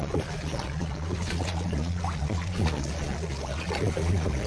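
Boat motor running with a steady low hum, with a few faint ticks over it.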